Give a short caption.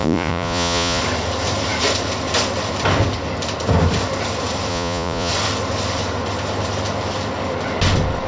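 Scattered knocks and clinks of kitchen utensils and dishes being handled, about eight of them, over a steady low running noise with faint hiss now and then.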